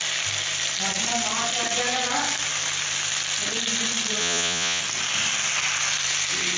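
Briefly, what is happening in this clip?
Diced potatoes and tomato sizzling in hot oil in a kadai while a spatula stirs and scrapes them.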